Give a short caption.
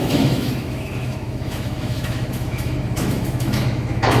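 A lift call button is pressed.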